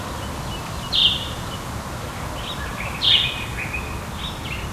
Southdowns estate ambiance
Ambiance from Southdowns estate: Calls of birds, hadada in the distance, peacock leaves rustling in wind, dogs. Recorded with a zoom H6 recorder/ microphone on stereo. Recorded in South Africa Centurion Southdowns estate. This was recorded for my college sound assignment. Many of my sounds involve nature.